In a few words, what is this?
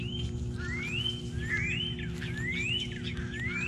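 bird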